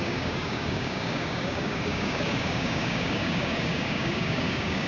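Water gushing out under a raised dam spillway shutter: a loud, steady rush of falling water and spray.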